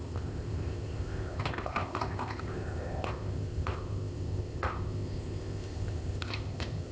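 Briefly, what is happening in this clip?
Scattered light clicks and taps from a watercolourist's tools being handled at the worktable.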